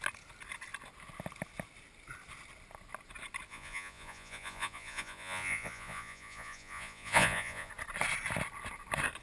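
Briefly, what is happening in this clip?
River water rushing and lapping close to the microphone.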